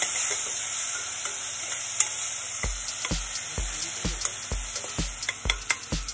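Tomato and cashew paste sizzling in hot oil in a steel pot while a spoon stirs it. About halfway through, a regular low thumping starts, about two a second.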